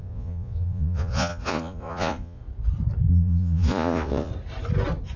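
Rough-cut wooden boards knocking and clattering as they are handled. A few light knocks come about a second in, then two heavier thumps near the end, over a steady low rumble.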